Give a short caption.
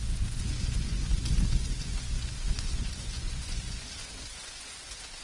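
American Wagyu steak strips and vegetables sizzling on a hot Blackstone flat-top griddle, a steady crackle throughout.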